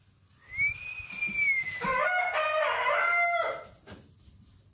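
A rooster crowing once, a long cock-a-doodle-doo of about three seconds, starting near the first second.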